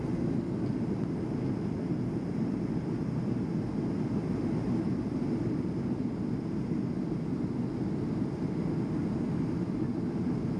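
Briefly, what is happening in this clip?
Cabin noise inside a Boeing 757 in its initial climb after takeoff: the jet engines and rushing air make a steady, low, even rumble that does not change.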